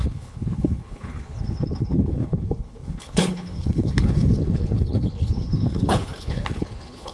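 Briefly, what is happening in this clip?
Recurve bows being shot.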